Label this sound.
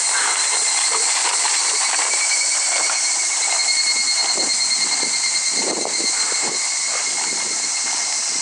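insects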